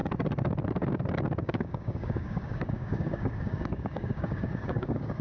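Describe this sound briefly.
Steady wind rush and road noise from a moving Brezza SUV, heard from inside the car with the side window down.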